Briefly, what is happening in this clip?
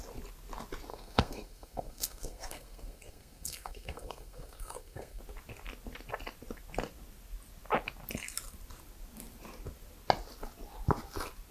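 Close-miked eating of desserts: bites and chewing with many small crisp crunches.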